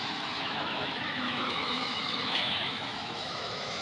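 Hose-fed gas blowtorch burning with a steady rushing hiss as it heats a metal bucket.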